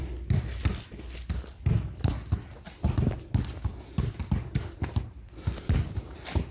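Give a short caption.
Footsteps on a dirt path, heard close.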